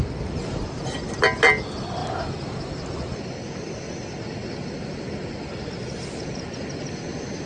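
Crickets chirring steadily in the night background, with two short sharp knocks close together about one and a half seconds in.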